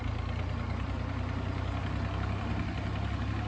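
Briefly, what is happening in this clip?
Tractor diesel engine running steadily under load, driving a front-mounted reaper binder that is cutting wheat.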